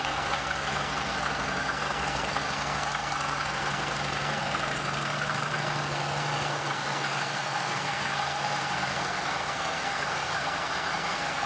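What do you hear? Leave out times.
A few clicks and a short whine.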